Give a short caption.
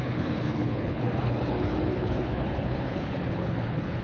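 Road traffic passing.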